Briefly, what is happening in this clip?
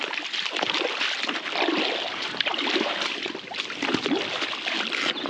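Water splashing and sloshing in a continuous, irregular run of small splashes.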